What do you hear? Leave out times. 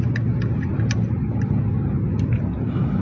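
Truck's diesel engine idling steadily, with a few light metallic clicks as an Allen key is worked into the air dryer's governor adjusting screw.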